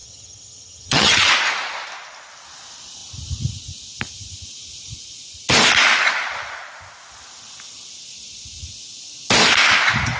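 .22 caliber rifle fired three times, a few seconds apart, each shot followed by an echo that dies away over about a second and a half.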